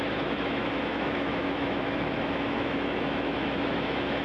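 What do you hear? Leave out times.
Embraer E190's General Electric CF34 jet engines running steadily at idle: an even rush of noise with one constant low hum.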